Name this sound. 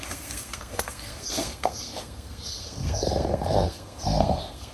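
dog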